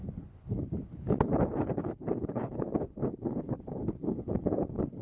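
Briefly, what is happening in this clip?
Wind buffeting the microphone in uneven gusts, with rustling.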